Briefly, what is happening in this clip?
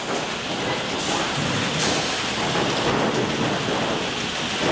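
A 12-foot sawmill lumber stacker running.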